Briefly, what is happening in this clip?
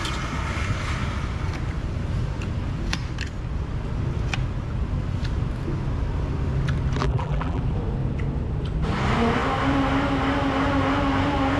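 Metal spoon clinking against a plate now and then over a continuous low rumble.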